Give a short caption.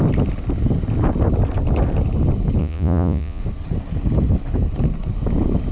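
Wind buffeting an action-camera microphone during a mountain bike descent on a loose dirt trail, with tyres crunching over gravel and the bike rattling over bumps.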